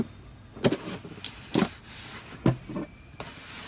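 A cardboard box being opened and its packaging handled: a few scattered knocks and rustles, the loudest about two and a half seconds in.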